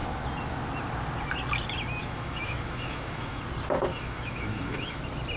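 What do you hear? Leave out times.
Vinegar poured into a glass bowl of olive oil: a few short splashes and drips.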